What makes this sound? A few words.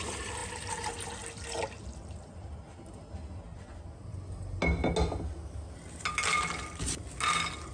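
cooking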